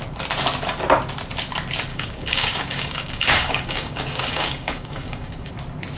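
Foil wrapper of a hockey trading-card pack crinkling and being torn open by hand: a run of irregular crackles and rustles, with one sharper crackle a little past halfway.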